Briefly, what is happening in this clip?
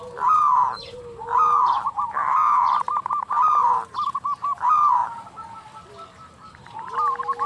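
Zebra dove (perkutut) cooing: rapid rolling, trilled coo phrases repeated one after another with short gaps.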